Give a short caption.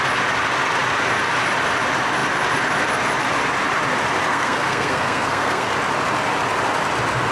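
H0-scale model freight train of metal four-axle wagons rolling around a wooden track helix: a steady rattling rumble of wheels on the rails that eases off slightly.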